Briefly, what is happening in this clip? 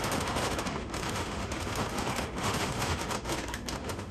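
Dry cereal squares poured from a plastic bag into glasses of milk: a quick, irregular patter of small clicks as the pieces tumble out, with the bag rustling.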